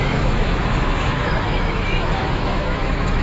Traffic Sound, walking on the Road, Various shops sound, Tourist, The sound of a train traveling through the neighborhood
Sony PCM D50+ Soundman OKM II
Yilan County, Taiwan, 26 July, 18:56